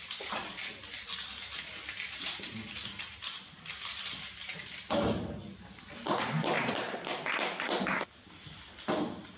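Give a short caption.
Plastic 3x3 speed cube being turned quickly by hand, a dense run of light clicks and clacks from its layers.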